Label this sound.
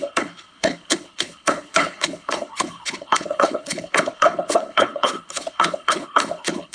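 mortar and pestle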